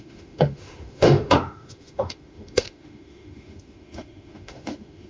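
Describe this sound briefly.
Wooden spoon stirring and scraping flour around a stainless steel saucepan, with soft rubbing and scattered knocks against the pot.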